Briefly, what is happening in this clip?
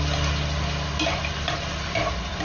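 Baby octopus, onion and chili sauce sizzling as they are stir-fried in a black iron wok, with a scatter of sharp clicks from the chopsticks knocking against the pan as they toss the food.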